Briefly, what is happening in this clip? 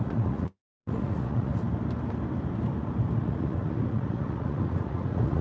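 Steady road noise inside a car's cabin at highway speed: tyre and engine drone with a low rumble.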